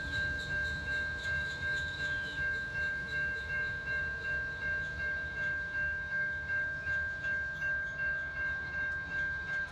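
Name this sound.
crossing bell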